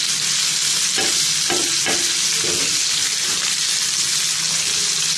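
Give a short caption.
Sardines and onion pieces sizzling steadily in hot oil on a dosa tawa, with a spatula scraping the griddle a few times as they are turned.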